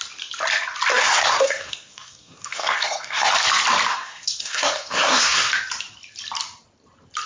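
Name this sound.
bath water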